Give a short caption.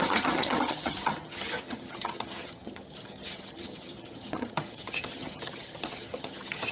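Yellow cloth wiping a multifunction printer's plastic casing, scanner lid and glass: scattered taps and clicks of hand and cloth against the casing.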